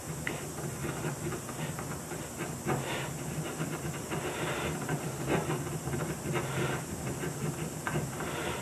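Ballpoint pen scratching over drawing paper in many short strokes, pressed hard enough to pick up ink from an inked plexiglass plate beneath for an ink transfer drawing. A steady low hum runs underneath.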